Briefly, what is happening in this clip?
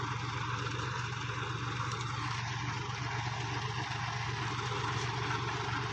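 Tractor engine running steadily while pulling a potato digger, with the rattle of the digger's rod elevator carrying soil and potatoes.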